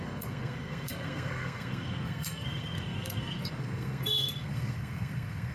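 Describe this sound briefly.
Light metallic clicks of motorcycle clutch plates being handled and fitted into the clutch assembly, half a dozen scattered taps, over a steady low hum.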